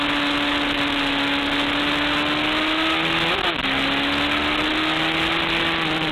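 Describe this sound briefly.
Sport motorcycle engine running hard at high revs, heard from on the bike with heavy wind rush. The pitch sags and climbs slowly, and drops sharply and recovers a few times as gears are changed.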